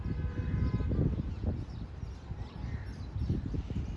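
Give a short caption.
Birds chirping, crows among them, over a low, uneven rumble.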